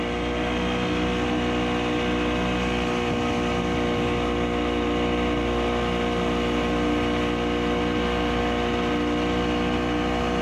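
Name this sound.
outboard motor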